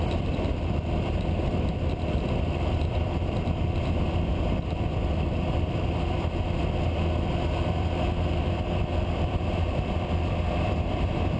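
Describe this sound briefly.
Motorcycle engine running at a steady cruise, with wind rushing over the onboard microphone.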